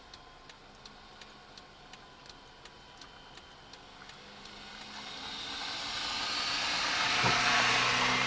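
A car drives up and passes close alongside: tyre and engine noise swells over several seconds to a peak about eight seconds in, then eases off. Under it a faint, steady ticking runs at nearly three ticks a second.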